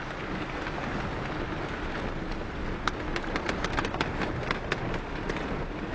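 Water swishing and splashing around a vehicle driving slowly through floodwater across a road, heard from inside the cab. A quick run of sharp taps comes about two and a half seconds in and lasts a couple of seconds.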